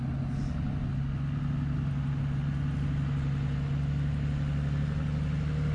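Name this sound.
pickup truck engine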